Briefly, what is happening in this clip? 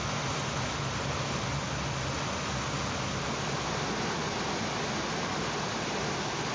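Steady rushing noise inside an Airbus A320 cockpit in flight, the airflow and ventilation of the flight deck, with a steady low hum beneath it.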